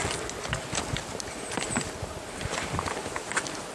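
Footsteps on a rocky dirt trail: irregular crunches and clicks of boots on stones and grit.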